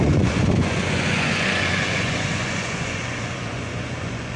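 Heavy diesel truck engine running as it passes. It is loudest in the first second, then settles into a steady drone that slowly fades.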